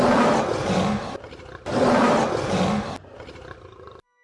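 A lion roaring twice, each roar loud and lasting about a second and a half, followed by a quieter tail that cuts off abruptly.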